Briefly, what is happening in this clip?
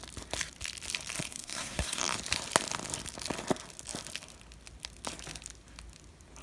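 Thin plastic film of a deflated inflatable ball crinkling and crackling as it is unfolded by hand.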